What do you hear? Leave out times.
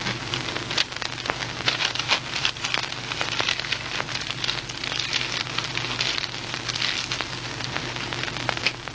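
Steady crackling and hiss over a low hum: the surface noise of an old, worn film soundtrack.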